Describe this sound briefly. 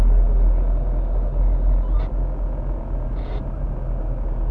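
Low rumble of a car's engine and road noise heard from inside the cabin while driving slowly. It swells and eases several times, with faint voices talking underneath.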